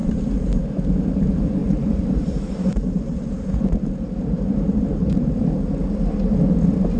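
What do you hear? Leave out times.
Steady low rush of wind buffeting the microphone of a camera on a bicycle racing at speed, with a faint hum and a few light ticks.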